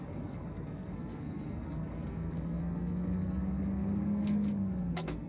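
Mercedes-Benz Actros 2040 truck's diesel engine heard from inside the cab, pulling in third gear high, its note rising slowly as the truck gains speed. Near the end the engine note drops as the driver lifts off for the shift to fourth gear high, with a few short clicks.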